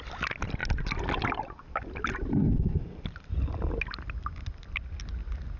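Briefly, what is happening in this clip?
Sea water sloshing and gurgling against a camera held at and just below the surface, with irregular splashes.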